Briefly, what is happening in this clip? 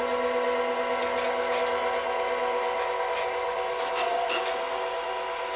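Printer and scanner mechanisms running: a stepper-motor whine in several steady pitches at once, with a few light clicks.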